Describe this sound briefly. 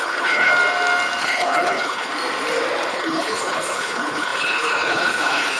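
H0 scale model train running along the layout track, with a steady high whine throughout over the murmur of voices in a large hall. Several brief held tones at a few pitches at once come and go.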